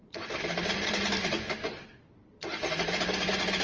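Electric starter cranking the Honda Varadero 125's 125cc V-twin in two bursts of about two seconds each. The first starts just after the beginning and the second near the middle, and the engine does not fire up: it is hard to start when warm, which the owner puts down to carburettor idle tuning.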